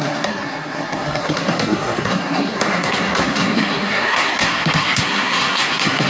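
Model railway diesel multiple unit running along the layout's track, its motor and wheels making a low hum that grows louder about two seconds in as it draws near, with irregular sharp clicks from the wheels on the track.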